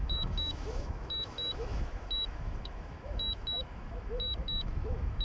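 DJI drone app on the remote controller sounding its warning alarm, short high beeps mostly in pairs about once a second, as the Mavic Air's link drops and the drone returns home on its own. A low rumbling noise runs underneath and is louder than the beeps.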